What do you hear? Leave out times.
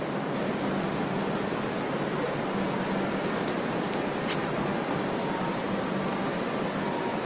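A long, steady distant rumble that goes on without a break, sounding much like a big truck driving by. Its source is unknown: it is taken for possible thunder but heard as too different from thunder.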